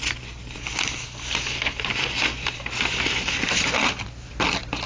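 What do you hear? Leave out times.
White paper wrapping of a trading card pack being torn open and unfolded by hand: irregular crinkling and rustling.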